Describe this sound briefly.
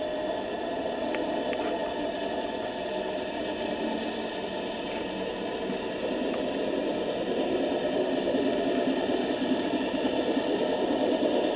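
Steady underwater noise picked up by a submerged camera.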